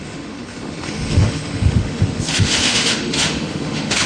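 Paper sheets being handled and shuffled on a table close to a microphone, with a few low bumps on the table about one and a half seconds in and a burst of loud rustling near the end.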